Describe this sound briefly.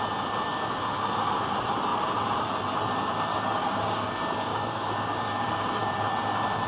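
Helicopter cabin noise with the side door open: turbine engines and rotor running at a steady loud level, with a thin high whine held over a dense rush of noise.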